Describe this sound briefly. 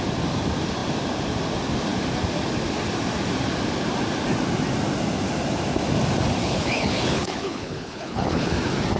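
Sea surf breaking and washing up a sandy beach: a steady rush of waves.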